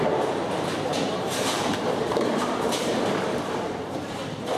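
Bowling alley din: balls rolling and pins clattering on the lanes, with a couple of sharper pin crashes about one and a half and three seconds in, over a wash of background voices.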